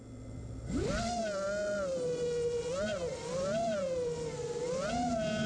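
Eachine Wizard X220 quadcopter's brushless motors and propellers heard from on board: a low rumble, then about a second and a half in a sharp rising whine as the throttle comes up, after which the pitch rises and dips several times with the throttle in flight.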